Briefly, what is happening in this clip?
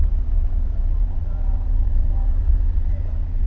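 Steady low rumble of street traffic.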